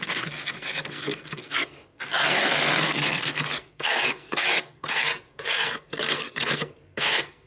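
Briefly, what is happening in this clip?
Plastic card scraping soft, thick frost off a freezer wall: a long run of quick, rasping strokes.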